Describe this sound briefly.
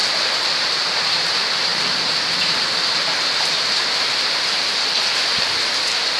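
Heavy rain falling, a dense, even hiss with no let-up.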